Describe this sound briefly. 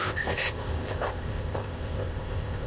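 Soldering iron tip working on a circuit board's solder joints while a control is desoldered: scattered faint clicks and short scrapes over a low steady hum.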